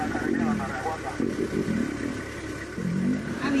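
A vehicle engine running steadily under irregular rough growling from lions fighting.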